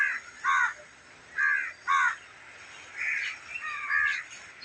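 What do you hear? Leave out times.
A bird calling repeatedly: about ten short calls, several in quick pairs, with short gaps between them.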